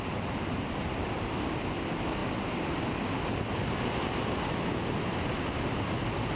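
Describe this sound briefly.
Flex-wing microlight trike in cruise flight: a steady rush of airflow over a wing-mounted camera, mixed with its pusher engine and propeller running.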